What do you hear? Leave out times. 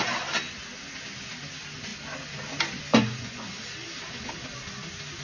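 Metal exhaust pipe sections and band clamps being handled: scattered clicks and knocks.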